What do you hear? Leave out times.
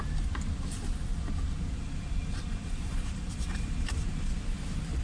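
A few scattered metallic clicks and light knocks from hand tools working on a Mitsubishi Lancer's handbrake lever mechanism.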